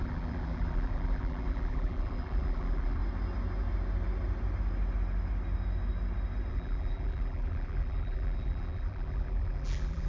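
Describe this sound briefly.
GO Transit MP40PH-3C diesel locomotive running with a steady low rumble and hum as it rolls slowly into the station.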